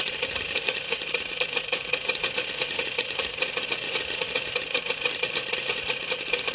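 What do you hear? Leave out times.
Homemade 200cc inline-twin Husqvarna ('Husky') engine running steadily on a test stand and spinning a propeller.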